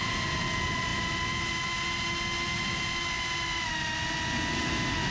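Brushless motors and ducted propellers of a GEPRC CineLog 35 cinewhoop drone whining at a steady pitch, recorded on the GoPro it carries, over a low rushing noise of prop wash. The pitch sags slightly about four seconds in as the throttle eases.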